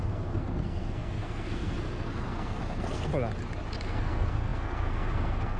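Mercedes-Benz Actros truck's diesel engine running steadily with a low rumble.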